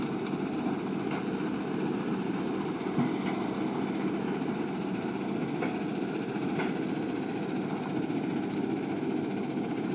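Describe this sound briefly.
Portable crushing and screening plant running at a recycle yard: a steady diesel drone and machinery rumble, with crushed rubble pouring off a stacker conveyor.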